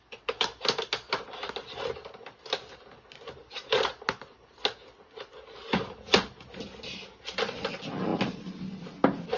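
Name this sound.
keyboard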